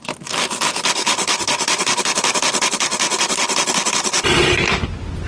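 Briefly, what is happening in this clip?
Kitchen knife chopping vegetables on a wooden cutting board: a string of sharp, separate knocks.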